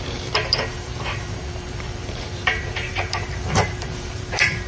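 Light metallic clicks and taps of small metal parts being handled and fitted together by hand at the latch end of a tire carrier grab handle's spindle, where the locking dowel goes, with a sharper click about four and a half seconds in.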